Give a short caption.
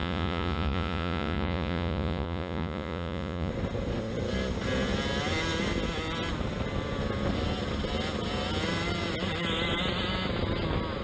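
Racing kart engine heard from on board, at full race pace. Its pitch climbs as it accelerates out of the corners and drops off when the driver lifts for the next bend, several times over.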